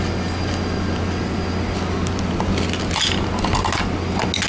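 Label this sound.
clicks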